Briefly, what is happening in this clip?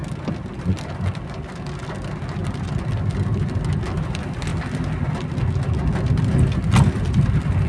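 Car cabin noise while driving in rain.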